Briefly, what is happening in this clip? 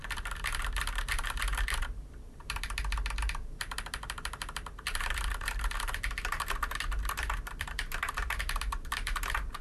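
Typing on a mechanical keyboard with tactile switches.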